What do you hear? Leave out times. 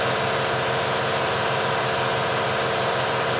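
A steady hiss of air.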